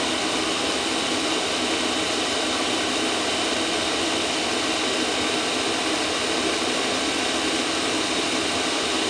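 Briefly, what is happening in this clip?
5 kW Chinese planar-style diesel air heater running steadily: a continuous rushing whoosh of its fan and burner with a faint steady whine on top.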